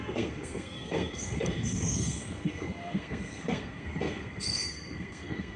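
Indian Railways passenger express arriving slowly, its coaches rolling past: wheels clack irregularly over rail joints above a low rumble, with several brief high-pitched squeals from the wheels.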